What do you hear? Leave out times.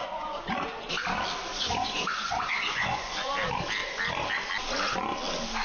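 A domestic sow and her piglets grunting in a rapid run of short calls.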